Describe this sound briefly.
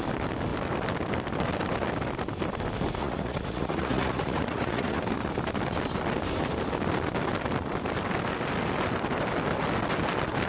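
Steady wind rush buffeting the microphone of a motorcycle rider moving at speed, with the bike's running and road noise underneath.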